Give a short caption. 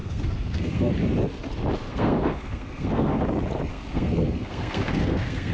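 Wind buffeting the microphone of a camera on a mountain bike descending at speed, surging and easing in gusts, over the rumble of knobby tyres on a dirt and gravel trail.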